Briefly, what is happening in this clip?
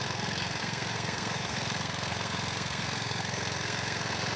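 Small single-cylinder gasoline engine of a front-tine garden tiller running steadily while its tines churn through dry garden soil.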